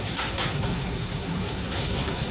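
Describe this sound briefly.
Pieces of octopus sizzling as they sear in a stainless steel sauté pan over a high gas flame, with occasional clinks of metal tongs against the pan as they are turned. A steady low rumble runs underneath.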